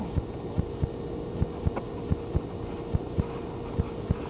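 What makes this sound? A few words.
trampoline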